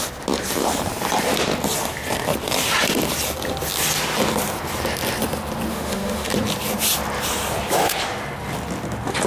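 A Mazda Miata's convertible top boot rustling as it is pulled and tucked into place by hand, with several sharp clicks and knocks scattered through, the loudest about half a second in and near eight seconds.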